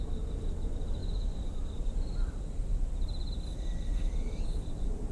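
Outdoor ambience: a steady low rumble with an insect's high, pulsing trill repeating in short bursts, and a faint bird call about four seconds in.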